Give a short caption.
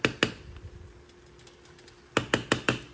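A spatula knocking against a pot of cooking rice.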